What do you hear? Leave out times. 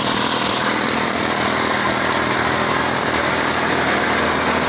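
Hydraulic top-hammer (drifter) rock drill on an FMT 115 crawler drill rig, hammering steadily as it drills a blast hole in rock. The rig's engine runs loud underneath the percussion.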